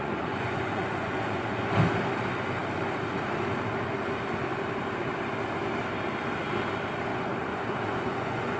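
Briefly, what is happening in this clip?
Komatsu PC120-5 hydraulic excavator's diesel engine running steadily under working load as the machine digs and swings.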